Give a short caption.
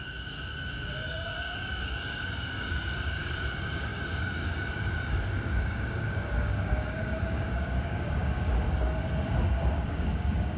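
JR East E233-series Saikyo Line electric train pulling away: its traction motors whine in tones that rise slowly in pitch as it gathers speed, over a low rumble that grows louder.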